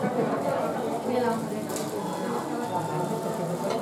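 Many children and adults talking at once, a busy babble of overlapping voices with no single clear speaker.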